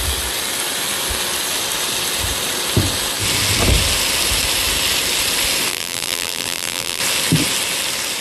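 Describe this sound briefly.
Steaks searing in a hot cast-iron skillet.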